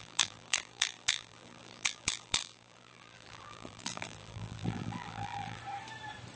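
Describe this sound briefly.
Quick metallic hammer strikes on a steel part.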